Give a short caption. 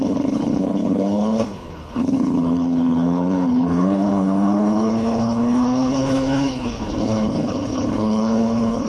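Honda CR125 two-stroke dirt bike engine heard from the rider's seat, revving hard and shifting through the gears.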